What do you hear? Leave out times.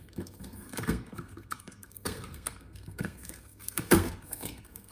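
A cardboard box being cut open with a utility knife and handled: irregular scrapes, knocks and cardboard rustles.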